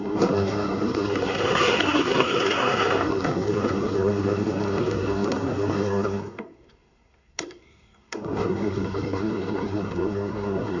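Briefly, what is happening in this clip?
Drill press motor running with a steady hum while a Forstner bit bores into plywood.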